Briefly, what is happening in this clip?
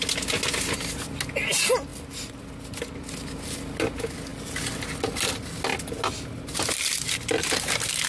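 A car's cabin: first a low steady hum with scattered clicks and knocks.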